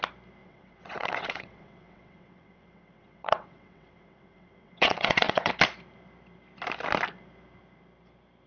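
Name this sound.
playing cards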